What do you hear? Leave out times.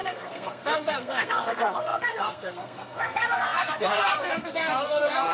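Several people talking over one another in a heated argument.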